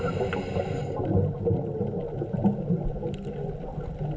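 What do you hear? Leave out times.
Scuba diver breathing underwater through a regulator: slow cycles of drawn breaths and rushing exhaled bubbles.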